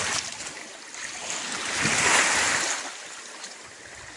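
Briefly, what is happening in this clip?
Small lake waves washing and splashing against a driftwood log and shore rocks, coming in surges.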